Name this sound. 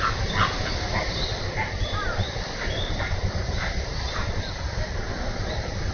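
bird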